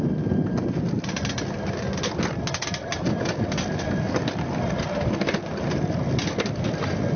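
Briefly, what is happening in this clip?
Alpine coaster sleds rolling fast down a steel tube rail: a steady low rumble of wheels on the track.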